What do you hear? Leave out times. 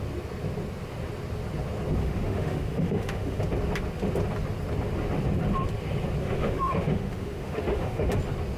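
Running noise of a 285-series sleeper train, heard from inside a compartment: a steady low rumble of wheels on rail.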